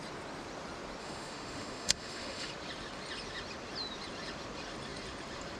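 Mountain river water rushing steadily. One sharp click comes about two seconds in, and faint bird chirps come near the middle.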